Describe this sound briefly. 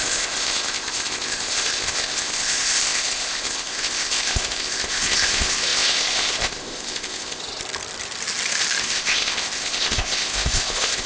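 Shark Navigator XL upright vacuum running with its brushroll off, sucking up a crunchy mix of glitter, star confetti, sequins and grit from carpet. A dense crackling rattle of debris going up through the machine rides over the motor's steady hum, thinning out at times.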